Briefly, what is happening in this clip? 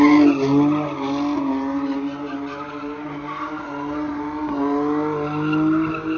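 A car doing donuts: its engine is held at high revs with the pitch wavering slightly, and its tyres squeal and skid on the pavement.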